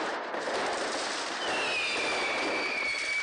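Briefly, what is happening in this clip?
Loud fireworks and firecrackers going off in a dense, continuous barrage of bangs and crackling.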